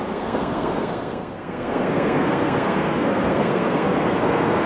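Steady rushing ambience of wind and sea. It dips briefly about a second in, then comes back a little louder.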